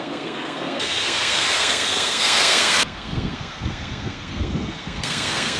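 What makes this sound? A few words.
jet engine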